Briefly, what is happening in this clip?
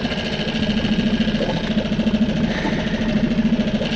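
Boat's outboard motor idling steadily with a fast, even pulse.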